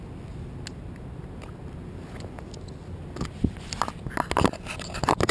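Low, steady rumble into a crashed drone's camera microphone, then from about three and a half seconds in a rapid string of crunching, scraping knocks as the camera is handled and covered.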